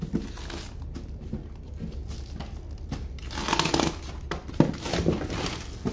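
Clear plastic stretch wrap crinkling as a hand presses and smooths it over a wrapped printer: faint scattered rustles at first, then a louder burst of crinkling about three and a half seconds in, with more crinkles after.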